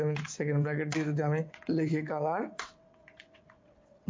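Typing on a computer keyboard: a quick run of sharp key clicks a little under three seconds in, lasting under a second.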